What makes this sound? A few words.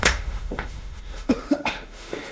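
cough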